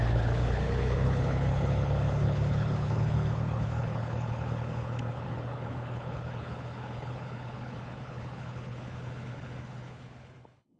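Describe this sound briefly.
DeLorean DMC-12's PRV V6 pulling away and accelerating, the revs rising, falling back and climbing again, with a high whine that follows the revs.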